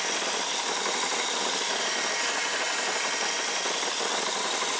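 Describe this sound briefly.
An axe blade being ground on a motor-driven sharpening jig at low speed. The grinding hiss is steady, with a high whine that wavers up and down as the blade works across the abrasive.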